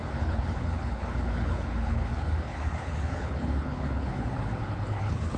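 Road traffic passing over the bridge, a steady low rumble.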